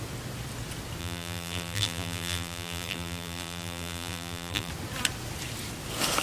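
Hands working in shallow muddy water, making small wet clicks and splashes, with a denser burst of splashing near the end, over a steady low hum.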